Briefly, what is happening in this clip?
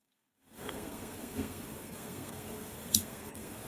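A few sparse computer mouse and keyboard clicks over faint room hiss.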